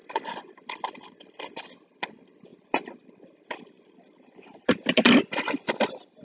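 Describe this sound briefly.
Scissors snipping through a sheet of paper in a series of short sharp cuts.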